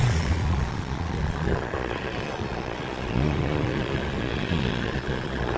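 FS D.245 diesel shunting locomotive's engine running as it slowly moves a rake of Intercity coaches. The engine note is strongest at the start, eases off about a second in, and picks up again from about three seconds in.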